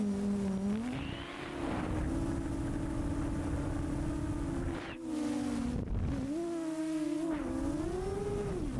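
Electric motors and propellers of an FPV aircraft heard from its onboard camera: a steady buzzing whine that rises and falls in pitch with the throttle, dropping sharply and coming back up a couple of times, over a rushing noise.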